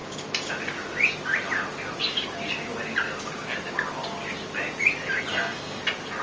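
Male budgerigar chattering: a running stream of short, squeaky chirps and quick warbled notes.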